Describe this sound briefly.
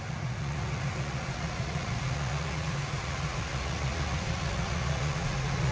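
A 2006 Dodge Ram 2500's 5.9-litre inline-six Cummins turbo-diesel running at low idle speed as the pickup rolls slowly in, a steady low hum that grows gradually louder as it comes closer.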